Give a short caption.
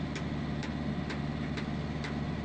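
Komatsu PC45MR mini excavator's diesel engine running steadily under working load as it digs.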